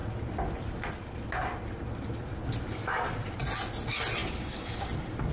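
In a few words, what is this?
ladle stirring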